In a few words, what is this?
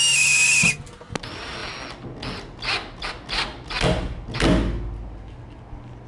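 power drill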